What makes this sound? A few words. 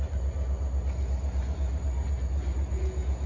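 freight train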